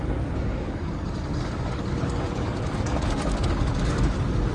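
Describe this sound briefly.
Running machinery and water of an automatic tunnel car wash.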